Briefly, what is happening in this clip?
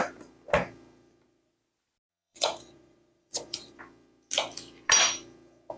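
Celery being chopped: about nine separate sharp knocks and chops from a knife on a wooden cutting board and a hand-pressed food chopper pushed through its blade grid.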